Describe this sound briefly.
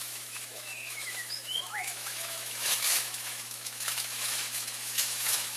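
Dry, dead banana leaves rustling and crackling in irregular bursts as they are torn from the plants and gathered up by hand, with a steady low hum underneath.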